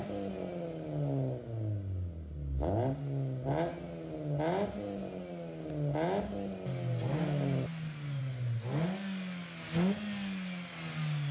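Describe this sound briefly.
Mitsubishi Lancer's four-cylinder engine revved repeatedly through an aftermarket full exhaust system with dual exits. Each throttle blip rises sharply in pitch and falls back.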